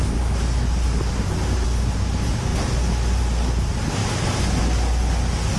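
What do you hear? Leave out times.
Wind buffeting the microphone in heavy low gusts, over the rush of water and engine noise of a tour boat under way on open water.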